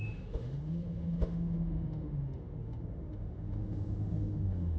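Cabin noise of a Volkswagen Jetta 1.4 turbo cruising on the highway: a low engine drone over road rumble, the engine note dropping in pitch about halfway through. There is a single sharp click about one and a half seconds in.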